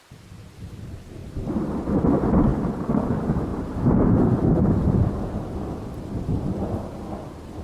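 Thunderclap rolling through a rainstorm. The rumble starts suddenly, builds to loud peaks about two and four seconds in, then rolls away slowly over the steady hiss of rain.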